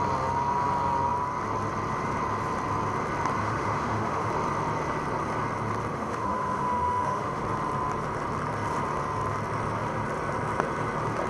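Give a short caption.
Snowmobile engine running steadily under load while towing a snowboarder, heard from on the machine. A wavering high whine comes and goes over it.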